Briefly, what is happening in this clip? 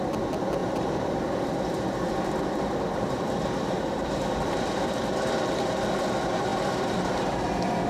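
Automatic car wash machinery running: a steady rumble and hiss of spraying water and motors, heard through the windows of a parked car.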